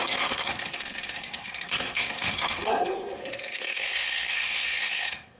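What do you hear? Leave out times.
Mountain bike drivetrain turning in a work stand: the new chain running over a Garbaruk 12-speed cassette and red jockey wheels with a steady rattle, broken by sharp clicks as the rear derailleur shifts across the cogs. It is a shifting test after installation, and the shifting is going pretty well.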